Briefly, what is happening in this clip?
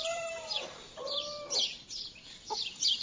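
Young chicks peeping in a steady stream of short, high cheeps, with a mother hen's lower clucks underneath.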